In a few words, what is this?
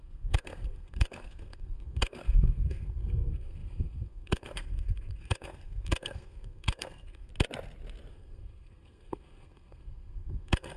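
carbine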